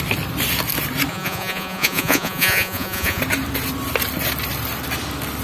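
A steady low mechanical hum with a few short, sharp clicks scattered through it.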